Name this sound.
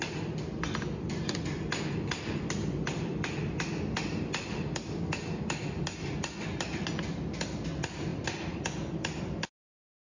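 hammer on anvil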